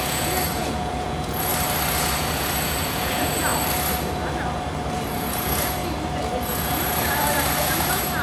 Porto, Praça da Batalha - hollow building
construction works on one of the buildings at Praça da Batalha. only the front of the building is still standing. rest is an empty shell. the sounds of demolition echo around the whole district.
Porto, Portugal, 30 September 2013